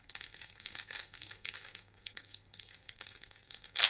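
Foil Pokémon booster pack wrapper crinkling in the hands as it is torn open, a run of small crackles with one louder crackle about four seconds in.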